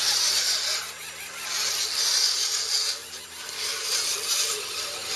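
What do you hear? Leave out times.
Electric motors and geared drivetrains of radio-controlled scale trucks whining, the pitch rising and falling with the throttle as they drive through shallow muddy water, with water splashing.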